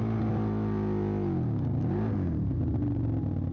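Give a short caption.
Drag-racing motorcycle engine revving up and down in blips.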